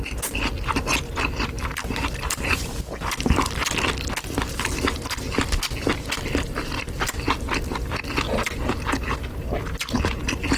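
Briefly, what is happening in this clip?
Close-miked eating sounds.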